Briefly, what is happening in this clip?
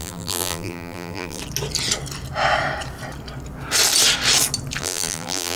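A person slurping instant ramen noodles from a bowl in short bursts.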